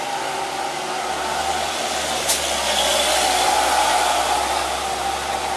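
Diesel engine of a loaded dump truck labouring up a steep hairpin climb. It grows louder as the truck swings close past, loudest about three and a half seconds in, and stays steady as the truck pulls away uphill.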